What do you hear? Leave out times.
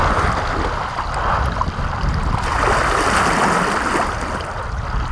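Kayak being paddled across a calm river: paddle strokes and water washing along the hull, steady throughout, with a low rumble of wind on the microphone.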